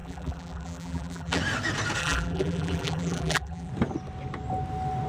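The Avalanche's 5.3-liter V8 started by remote start: it cranks and catches about a second in, then runs. About three seconds in there is a sharp click, followed by a steady high chime tone over the running engine.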